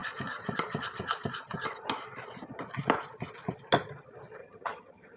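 Sauce being stirred in a bowl, a quick, irregular run of clinks and scrapes of a utensil against the bowl with a few sharper knocks. It stops about four seconds in.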